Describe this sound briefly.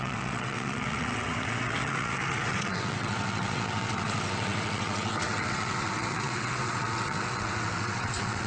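Ford F-150 pickup engine running under load as the truck pulls itself out of a mud hole, its turning rear wheel winding winch line onto a drum bolted to the wheel.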